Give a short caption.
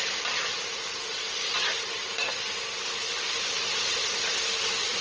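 Chicken pieces sizzling in hot oil in a wok, with a metal spatula scraping and clinking against the wok as they are stirred.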